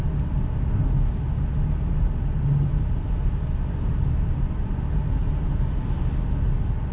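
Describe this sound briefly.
Jaguar XF 2.7 V6 diesel heard from inside the cabin: a steady low engine hum that holds even throughout.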